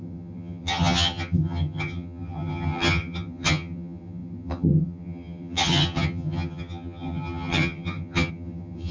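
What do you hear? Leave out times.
Golf balls clacking and rolling through a 3D-printed plastic golf ball dispenser, with putter strikes on the balls. Clusters of clicks, knocks and dull thuds.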